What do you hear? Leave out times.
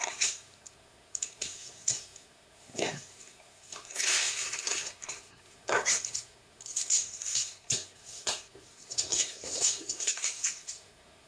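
Small plastic zip bags being handled, opened and pressed shut, with tiny resin diamond painting drills shifting inside: irregular crinkles and rustles with a few sharp clicks.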